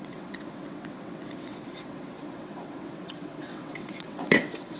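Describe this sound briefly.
Small handling noises from a wire-spring method feeder, hooks and a plastic line spool being picked up and set down on a tabletop.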